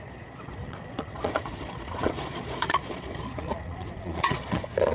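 A string of sharp, irregular clicks and knocks close to the microphone, about a dozen in four seconds, the loudest about four and a half seconds in, over a faint steady low hum.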